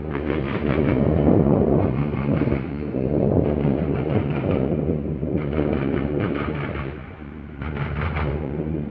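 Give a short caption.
Freight train of loaded coal gondolas rolling past, wheels clacking over the rail joints.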